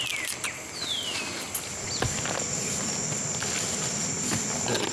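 A steady, high-pitched drone of field insects in a sugarcane field, with crackling crunches of raw sugarcane being bitten and chewed at the start, and a few sharp clicks later on.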